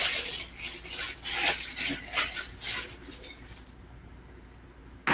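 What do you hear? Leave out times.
Clear plastic packaging bags crinkling and rustling as small parts are handled, in faint scattered bursts.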